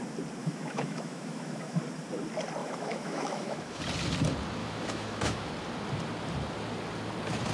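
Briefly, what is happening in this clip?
Water sounds around a drifting river boat: a steady hiss with a few scattered light clicks.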